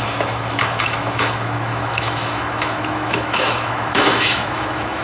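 Motorcycle seat being fitted back onto a 2020 Honda Grom: scattered light clicks and handling knocks, with two sharp clunks a bit over halfway through.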